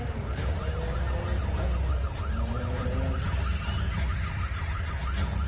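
Emergency-vehicle siren sounding in a fast up-and-down yelp, about three cycles a second, over a heavy low rumble.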